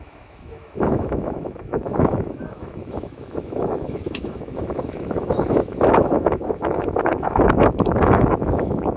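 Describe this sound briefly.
Wind buffeting a phone's microphone in irregular gusts, a loud rumbling that swells and drops throughout.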